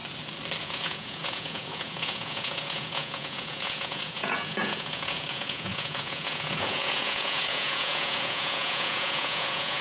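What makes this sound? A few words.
frying onions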